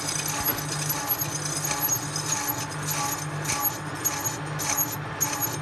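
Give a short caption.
Lathe turning a large steel disk: a steady pulsing machine hum with a high whine from the cut, and frequent sharp ticks and clinks of metal chips.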